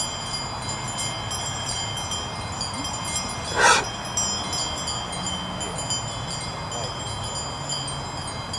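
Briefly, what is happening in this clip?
Cowbells on grazing cattle clanking and ringing without a break, a jumble of overlapping bell tones.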